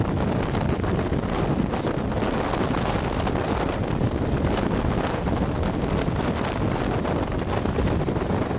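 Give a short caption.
Strong wind buffeting the microphone over the steady rush of storm surf breaking against a stone breakwater.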